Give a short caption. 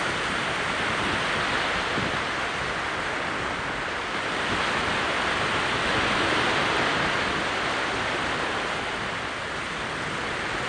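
Calm sea at very low tide.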